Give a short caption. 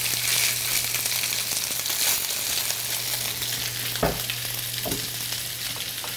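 Fish cake mixture of grated sweet potato and courgette frying in hot oil in an electric frying pan.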